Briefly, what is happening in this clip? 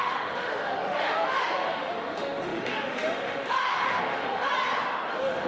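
A basketball game in an echoing gym: the ball bouncing on the hardwood floor against a steady din of spectators' voices and shouts.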